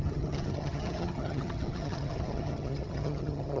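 Steady wind rumble on the microphone over the running sportfishing boat and water washing along its hull.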